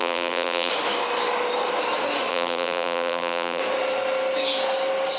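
Seibu 2000 series electric train running, heard from inside the car: steady wheel and track rumble, with the whine of its field-chopper-controlled traction motors rising slowly in pitch as the train gathers speed.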